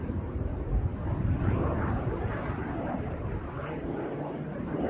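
Soko G-2 Galeb's single Rolls-Royce Viper turbojet as the jet flies overhead, a dense rushing jet noise with a deep rumble that swells and eases slightly.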